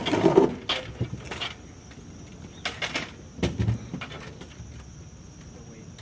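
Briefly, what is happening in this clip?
A cardboard-boxed outdoor heat pump condenser being tipped and loaded onto a metal hand truck: scattered thumps, scrapes and knocks of the box and dolly.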